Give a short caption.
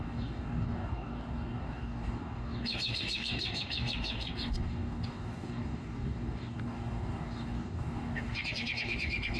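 American robin calling.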